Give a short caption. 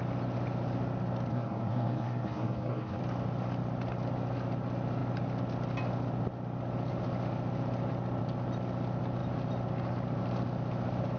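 A salmon purse seiner's engine running with a steady, unchanging drone while the seine net is hauled in alongside.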